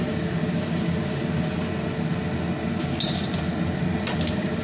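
Boiled crawfish clattering and clinking a few times as they are scooped out of the pot into a basin, over a steady low hum.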